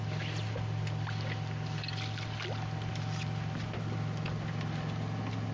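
A small boat's motor humming steadily as the boat moves across the lake, with scattered small splashes and drips of water against the hull.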